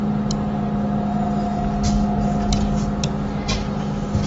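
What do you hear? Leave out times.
Scattered sharp clicks of a computer mouse and keyboard keys, some in quick pairs, over a steady low electrical hum.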